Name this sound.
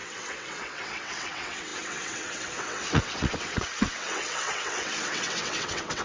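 hand dryer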